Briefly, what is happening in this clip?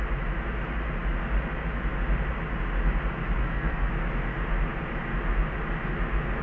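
Layered sleep noise: a steady, muffled hiss weighted heavily toward the deep bass, with nothing in the highs.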